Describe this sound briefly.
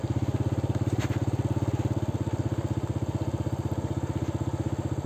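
Motor scooter engine running while it is ridden along a rough country road, its note swelling and easing as the throttle is worked.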